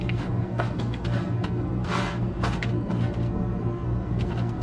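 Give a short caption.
A metal fork scraping and tapping in a plastic bowl as it rolls a cheese stick through crushed Flamin' Hot Cheetos crumbs: irregular small clicks and rustles over a steady low hum.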